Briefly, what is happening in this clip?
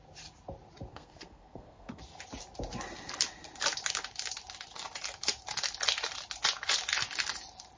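Foil wrapper of a Pokémon trading card booster pack crinkling and tearing as it is opened by hand.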